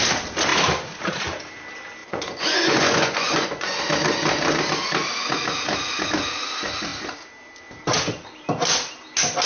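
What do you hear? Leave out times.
Kitchen cabinets being torn out with a pry bar: a string of sharp knocks, bangs and cracks as wood and fasteners are pried loose.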